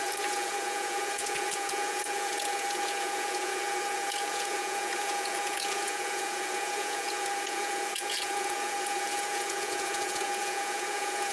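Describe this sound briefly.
Scattered light clicks and taps of hand tools and spark plugs being handled at the plug holes of an SR20DET engine.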